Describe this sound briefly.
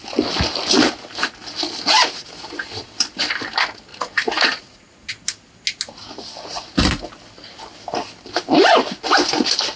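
A large nylon backpack being packed by hand: the fabric rustles and scrapes and its zippers are pulled, in irregular bursts with a couple of short pauses.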